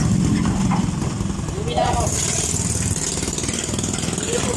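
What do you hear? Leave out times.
Single-cylinder motorcycle engine of a tricycle idling in a steady low chug, with people talking over it.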